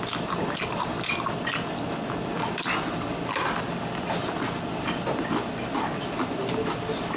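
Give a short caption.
Close-miked chewing of garlic cheese bread: quiet, irregular mouth clicks and smacks with no steady rhythm.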